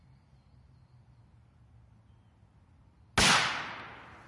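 A Korsar-3 firecracker goes off once about three and a half seconds in: a single sharp bang, very loud, with a tail that fades away over about a second.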